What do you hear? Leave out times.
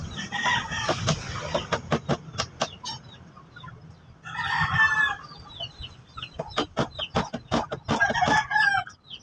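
Chickens clucking and a rooster crowing several times.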